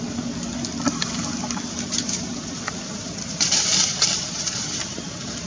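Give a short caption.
Outdoor background noise: a steady low rumble and hiss.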